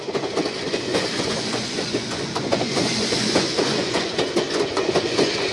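Old wooden passenger carriage of the Sóller railway in motion, heard from on board: steady running noise of the wheels on the rails with frequent irregular clicks and rattles.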